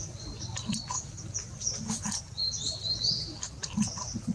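Short high-pitched chirps and squeaks, with light tapping and pattering scattered through and a low steady hum underneath.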